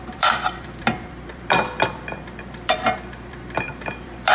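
Stainless steel kitchen tongs clicking and tapping against a cast iron skillet as pieces of chicken are lifted out: a series of sharp metallic clicks, some with a short ring, irregularly spaced, the loudest near the end.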